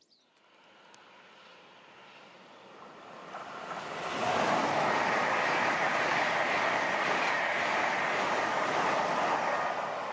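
LNER Azuma high-speed train passing through the station at speed: a rush of wheel and air noise that builds over about four seconds, stays loud for about six seconds as the carriages go by, and cuts off suddenly at the end.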